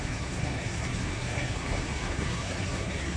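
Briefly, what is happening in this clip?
Steady trickling and splashing of a fountain's stream of water pouring from a frog-statue spout into a koi pond.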